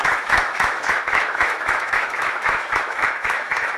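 An audience of many people applauding, a dense, even patter of hand claps that keeps going at a steady level.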